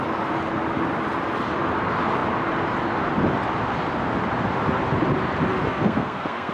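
Jet engines of an Airbus A320-family airliner landing: a steady, loud rushing noise with a faint steady hum in it.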